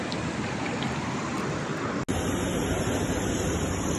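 Shallow river water rushing steadily over stones, with a momentary break a little over two seconds in.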